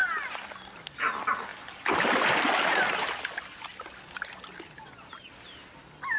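Crocodile hatchlings giving high chirping calls that fall in pitch, one at the start and another near the end. About one and a half seconds in comes a sudden loud noisy burst lasting about a second, the loudest sound.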